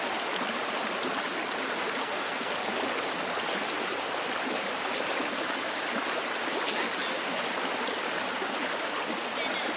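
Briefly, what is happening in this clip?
Shallow creek rushing over stones, a steady, even rush of water.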